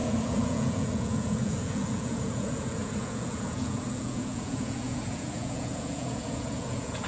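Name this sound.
engine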